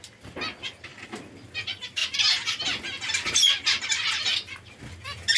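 Zebra finches calling, a busy chatter of short, high, nasal calls that is densest in the middle, with a louder flutter near the end.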